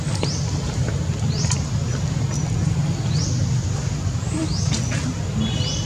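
Outdoor ambience: a steady low rumble under a bird's short rising chirps, repeated roughly once a second, with a faint steady high whine.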